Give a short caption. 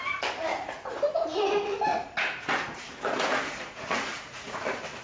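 Small children squealing and laughing while hard plastic toy pieces clatter and knock on a hard floor.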